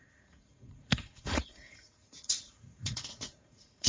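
Metal wire cage clicking and knocking: a handful of sharp clicks, the loudest about a second in and near the end, with a few softer thumps between.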